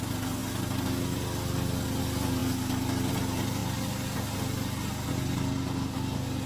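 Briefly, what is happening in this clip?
Single-cylinder four-stroke engine of a tracked remote-control lawn mower running steadily under load while it cuts tall dry grass.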